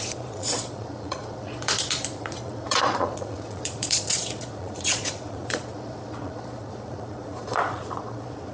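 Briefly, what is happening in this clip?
Dry crackling of garlic cloves being peeled by hand, and a couple of sharp knocks of a kitchen knife on a wooden cutting board.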